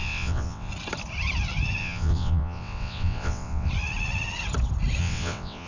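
Axial SCX24 Bronco micro crawler's small electric motor and gearbox whining as it crawls over rock. The whine stops and starts and shifts in pitch with the throttle. Under it is a low, uneven rumble, with a few small clicks of the tyres and chassis against the stone.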